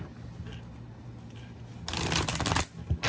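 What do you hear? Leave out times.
A deck of oracle cards shuffled by hand.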